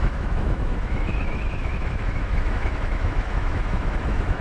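Hero Xpulse 200 motorcycle riding at highway speed, heard from the rider's helmet: a steady low rumble of wind on the microphone with engine and road noise.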